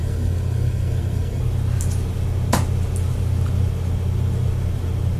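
A steady low hum, with a few faint clicks about two to three seconds in from keystrokes on a computer keyboard.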